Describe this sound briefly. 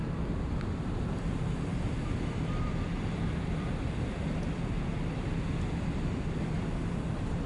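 Steady low drone of the car ferry Shin Ishikari's machinery on the open deck, with a constant low hum and wind noise on the microphone.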